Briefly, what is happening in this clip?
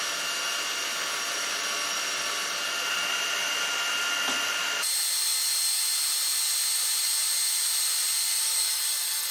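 Milling machine spindle running steadily with a whine of several steady tones while a 2.5 mm carbide drill bores into hardened chuck jaws, throwing short, crisp chips.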